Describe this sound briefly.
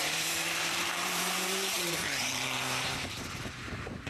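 Turbocharged Subaru Justy 1.3 rally car engine pulling hard.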